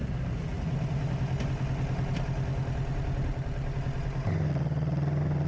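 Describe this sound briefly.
Kawasaki Z650 parallel-twin motorcycle engine heard while riding, with wind rush on the mic. It cruises at steady revs.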